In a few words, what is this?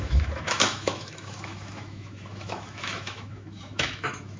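handling noise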